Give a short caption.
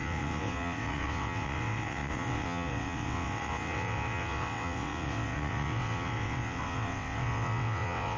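Electric hand mixer running steadily, its twin beaters whisking flour into wet beetroot cake batter, with an even motor whine throughout.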